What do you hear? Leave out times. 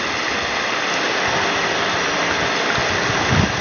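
Outdoor ambience: a steady rushing noise.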